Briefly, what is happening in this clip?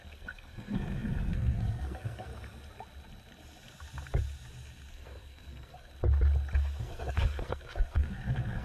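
Muffled underwater sound through a camera housing.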